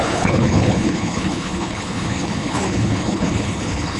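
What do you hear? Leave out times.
Delta bench torch burning with a steady hiss as a bulb of glass tubing is heated in the flame.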